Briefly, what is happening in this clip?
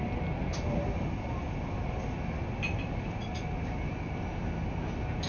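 Steady rumble and rush of an InterCity 225 Mark 4 coach running at speed behind a Class 91, heard inside the cabin, with a few sharp clicks.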